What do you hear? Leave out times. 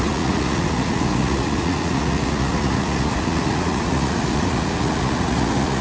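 Steady rush of a swollen, muddy river in flood.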